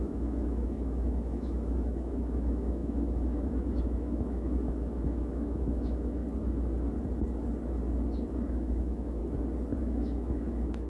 Soundscapes > Indoors
BIRDSong-Samsung Galaxy Smartphone, Distant Northern Mockingbird, Florida Nicholas Judy TDC
A northern mockingbird in the distance. Recorded in Orlando, Florida.
distant, arkansas, northern-mockingbird, tennessee, distance, florida, mississippi, orlando, texas, Phone-recording